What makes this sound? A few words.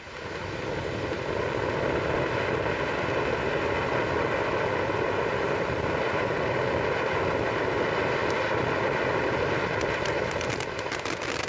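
firework fountain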